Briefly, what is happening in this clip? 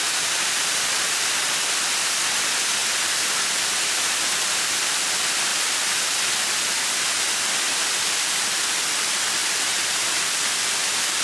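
Waterfall sliding down a steep rock face: a steady, loud rush of falling water with a lot of hiss.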